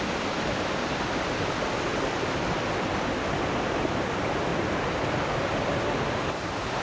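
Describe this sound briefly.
Steady rush of a rocky forest stream tumbling over boulders and down small rock cascades.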